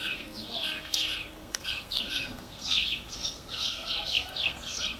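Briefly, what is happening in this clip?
Many small birds chirping busily and without a break.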